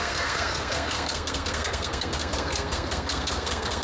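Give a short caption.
Lawrence Edwards cement mixer's small engine running steadily with a regular chugging beat, the drum turning.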